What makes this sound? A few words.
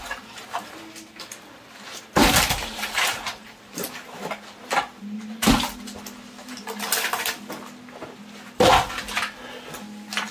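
axe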